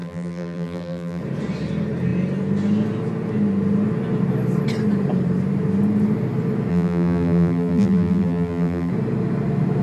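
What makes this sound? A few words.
bus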